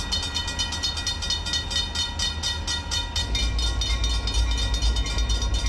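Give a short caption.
Diesel locomotive rumbling as it approaches.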